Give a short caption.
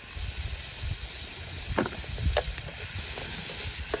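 Diced tomatoes and pineapple sizzling in oil in a steel wok over a wood fire, with scattered light clicks as they are stirred with chopsticks.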